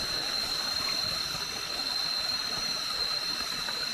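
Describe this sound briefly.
Night-time tropical forest ambience: a constant high-pitched insect drone over an even background hiss.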